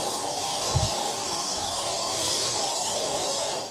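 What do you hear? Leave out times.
Hair dryer blowing: a steady rush of air with a faint motor whine.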